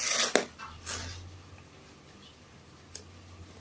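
Hands rubbing and scraping on a cardboard box: a noisy rustle at the start, a shorter one about a second in, and a single small click near the end, over a faint steady low hum.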